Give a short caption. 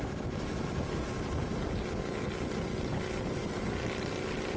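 Motorcycle engine running steadily at road speed, mixed with wind rush on the microphone.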